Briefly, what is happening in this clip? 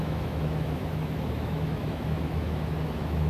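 Steady low drone of a running car engine.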